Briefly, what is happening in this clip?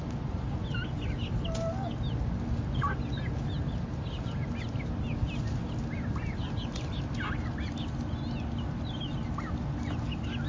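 A flock of 11-week-old chickens (Australorps, Barred Rocks, White Crested Black Polish and Silkies) foraging, giving many short high peeps and soft clucks scattered throughout. A few faint ticks and a steady low hum lie underneath.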